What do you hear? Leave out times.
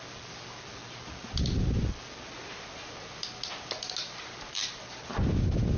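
A hand wire crimper pressing crimp-on wire nuts onto twisted wire ends.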